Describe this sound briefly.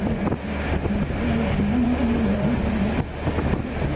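A ship's engines droning steadily, heard from the deck, with a higher hum above the drone that wavers in pitch.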